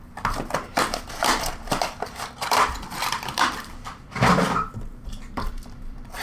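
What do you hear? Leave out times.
Trading-card boxes and their packaging being handled and opened by hand: irregular rustling, scraping and short taps of cardboard and plastic, with some tearing-like rips.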